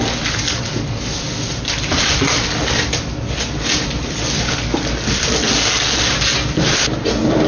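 Hands handling a MacBook Pro's cardboard box, rubbing and sliding on the card as it is lifted and turned. A few light taps stand out, the longest stretch of rustling about five and a half seconds in.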